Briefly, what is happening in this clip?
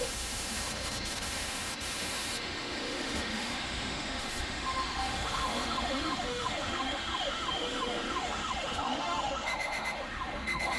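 Dense, loud wash of layered city noise: a constant low rumble under many steady tones.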